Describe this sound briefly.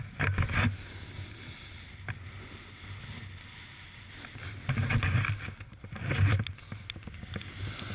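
Snowboard sliding and scraping over snow, coming in irregular loud surges over a low rumble.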